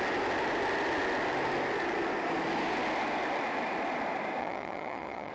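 A homemade centrifugal blower with a plywood impeller, driven by an electric motor, running at speed with a steady rush of air and a whine. About three and a half seconds in it begins to fade as the fan runs down. The impeller is out of balance and vibrates noticeably.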